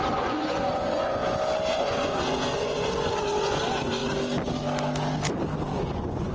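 A race car engine at full throttle on the track, its pitch climbing and then dropping at a gear change about two seconds in, then falling lower in steps. Wind buffets the microphone throughout.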